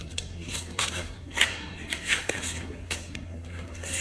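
Australian polymer banknotes handled and flicked through by hand: a few faint, short crinkles and snaps spread across the moment, over a low steady hum.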